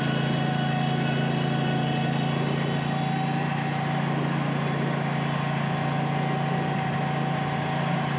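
Zero-turn mower's Kohler engine running steadily at its governed 3600 RPM with the blade deck disengaged. Over the crest of a hill the governor eases the throttle as the load drops, so the engine speed stays constant.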